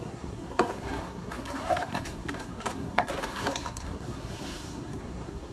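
A small plastic stool set down on a tiled patio with a knock, then a few more knocks and the rustle of cut leafy branches being handled.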